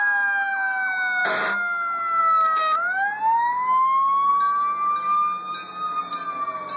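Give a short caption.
Several emergency-vehicle sirens from police vehicles and fire engines sounding at once: slow wails rising and falling overlap with fast yelping sweeps. Short horn blasts cut in repeatedly.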